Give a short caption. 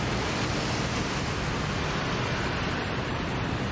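Steady traffic noise from a busy city road, with cars and buses passing.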